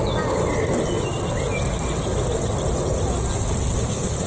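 Water pouring from a watering can's rose onto soil around seedlings, a steady sprinkling patter.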